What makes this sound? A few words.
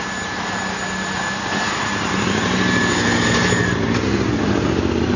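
vehicle engine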